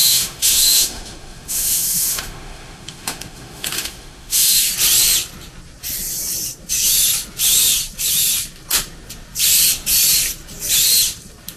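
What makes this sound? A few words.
bionic hand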